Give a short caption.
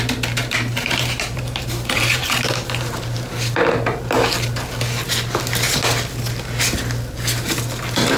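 Crinkling and rustling of a paper powder packet as hair color remover crystals are tipped into a plastic water bottle, with small clicks of handling.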